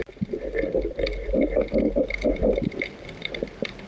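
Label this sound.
water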